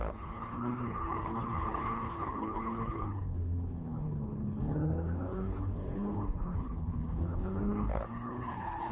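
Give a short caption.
A rear-drive sports coupe circling under power on Goodyear RS Sport tyres. The tyres squeal and judder while the engine note rises and falls with the throttle.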